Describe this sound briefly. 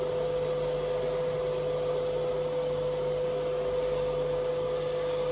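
CNC cutting table with an EOT-3 oscillating knife running as it cuts board.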